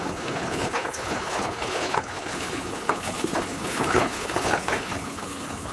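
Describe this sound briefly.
Heavy dump trucks' diesel engines running while loads of stone slide out of their tipped beds, rocks clattering and crashing onto the pile throughout.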